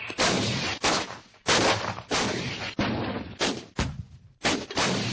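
Artillery guns (howitzers) firing in quick succession: a series of sharp blasts, each dying away in a rumbling tail, with two pairs of shots fired close together.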